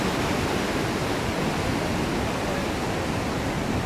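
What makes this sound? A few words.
ocean surf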